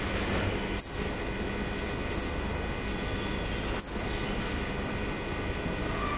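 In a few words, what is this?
songbird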